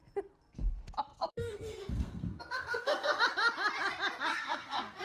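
A person laughing hard in a rapid run of short ha-ha pulses that starts about two and a half seconds in, after a couple of dull thumps.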